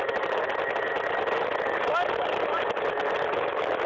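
Aprilia SR50 scooter's 50cc two-stroke engine running steadily at a constant speed, loud and unchanging.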